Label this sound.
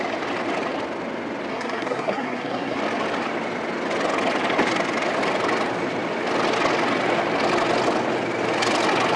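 diesel locomotive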